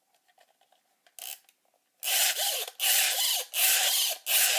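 Plastic airsoft flash mag (high-capacity magazine) being wound: a run of rasping ratchet strokes starts about two seconds in, four strokes each just under a second long with short pauses between them, as the winding wheel tensions the feed spring. Faint small clicks of handling come before the strokes.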